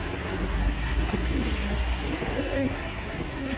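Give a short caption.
Oriental frill pigeons cooing.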